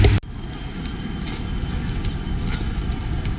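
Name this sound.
outdoor ambience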